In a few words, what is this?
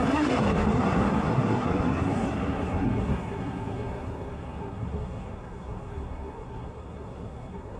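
train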